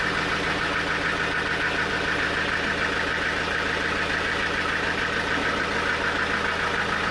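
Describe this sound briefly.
Stationary diesel engine driving a sawmill, running steadily at a constant speed with a fast, even clatter.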